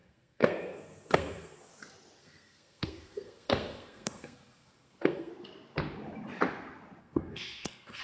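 Footsteps on hard stairs or flooring: a dozen or so thuds at a walking pace, each with a short echoing tail, pausing briefly around one and a half to two and a half seconds in, with a couple of sharp clicks among them.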